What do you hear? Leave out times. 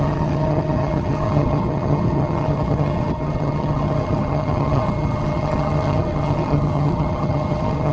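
Electric motor and propeller of an Airfield Extreme Surfer 2400mm RC motor glider, heard from on board.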